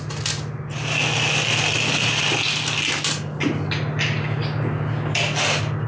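Small objects handled on a glass tabletop: a series of sharp clicks and taps, with a rustling hiss lasting about a second and a half near the middle, over a steady low hum.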